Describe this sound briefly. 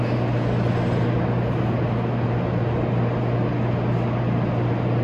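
Battery charger humming steadily at a low pitch under a faint hiss while it charges a motorcycle battery.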